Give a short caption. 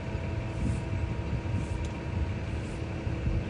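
A steady rushing noise.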